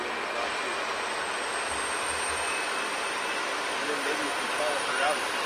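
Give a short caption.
MQ-9 Reaper's turboprop engine running on the ground with its propeller turning, a steady noise with a faint high whine slowly rising in pitch.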